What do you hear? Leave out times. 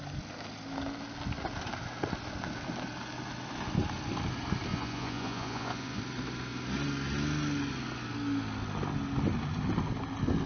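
1992 Suzuki VDD51T mini truck's 657cc three-cylinder gas engine running, its revs rising and falling, with scattered knocks and rattles.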